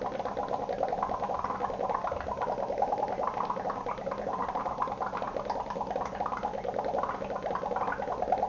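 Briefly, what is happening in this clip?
Methane gas bubbling from a hose into a trough of soapy water: a steady, dense run of small rapid pops and gurgles as a heap of soap-bubble foam builds up. It starts suddenly and goes on without a break.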